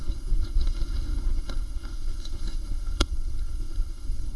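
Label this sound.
rifle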